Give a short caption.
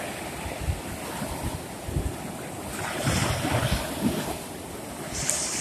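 Small Gulf of Mexico waves breaking and washing up a sandy beach.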